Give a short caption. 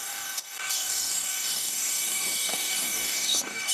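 Table saw running with a steady whine and ripping lengthwise through softwood boards, in a series of cuts joined one after another.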